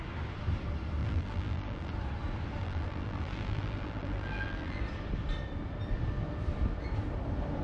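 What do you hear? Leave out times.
Container freight train's wagons rolling past on the rails.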